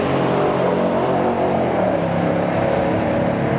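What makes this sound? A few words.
car engine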